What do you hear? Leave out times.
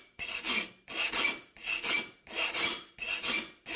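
A saw file rasping across the teeth of a Spear & Jackson handsaw held in a saw vise, in a steady rhythm of even strokes, each with a short high ring. The teeth are being filed square across to turn a crosscut saw into a rip saw. The saw's steel gives the file firm, even resistance: neither too hard nor too soft.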